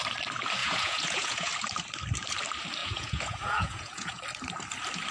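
Shallow seawater lapping and trickling among shoreline rocks: a steady crackly wash of many small ticks and trickles, with a few soft low thumps in the middle.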